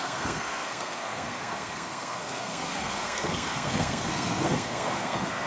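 Wind blowing on the microphone: a steady hiss with irregular gusty low rumbles, more of them in the second half.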